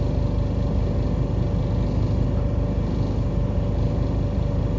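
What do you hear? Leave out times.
Route bus engine running steadily, heard from inside the passenger cabin, with no revving.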